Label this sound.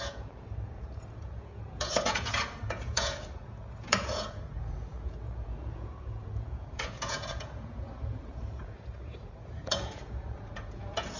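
pot and utensil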